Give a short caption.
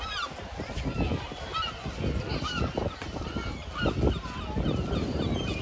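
Gulls calling.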